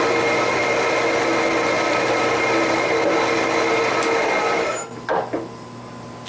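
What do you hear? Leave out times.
Tree 2UVR milling machine spindle running steadily while a small twist drill bores into an aluminum bar.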